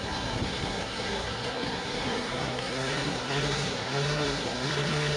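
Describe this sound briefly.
Thunder Tiger TT50 two-stroke glow engine of a Raptor 50 model helicopter running as the rotor spools up.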